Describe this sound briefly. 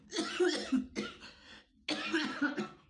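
A man coughing in two hard bouts.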